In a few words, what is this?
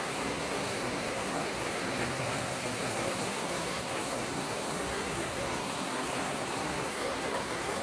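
stream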